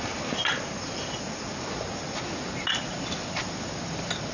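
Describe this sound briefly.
Crickets chirring steadily and high-pitched, with a scatter of sharp, irregular taps and knocks.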